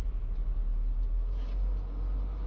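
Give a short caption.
Semi-truck's diesel engine running, heard from inside the cab as the truck moves slowly, with the cab rattling.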